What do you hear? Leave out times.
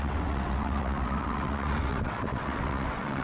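Car engine and road noise heard from inside a moving taxi's cabin: a steady low hum that gives way to an even rumble.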